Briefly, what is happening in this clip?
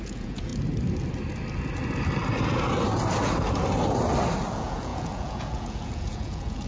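Cars passing on a wet road, their tyre spray hiss swelling and fading.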